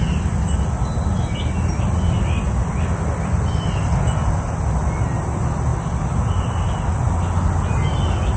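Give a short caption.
Birds calling.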